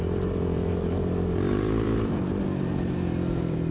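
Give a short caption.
Honda TRX400EX ATV's single-cylinder four-stroke engine running while riding a trail, its pitch rising and falling again and again as the throttle is worked.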